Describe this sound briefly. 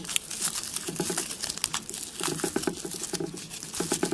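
Sticky shampoo slime being kneaded and squeezed by hand in a plastic bowl.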